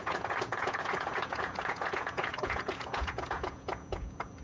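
A small group of people applauding, dense hand claps that thin out and die away near the end.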